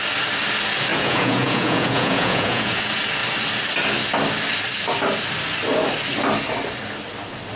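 Hot water ladled into a kadai of fried potato, onion and tomato masala, sizzling and hissing and slowly dying down, while a wooden spatula stirring it knocks and scrapes against the pan a few times in the middle.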